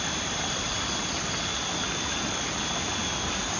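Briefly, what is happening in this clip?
Outdoor rice-field ambience: steady, high insect trilling over a constant rushing hiss.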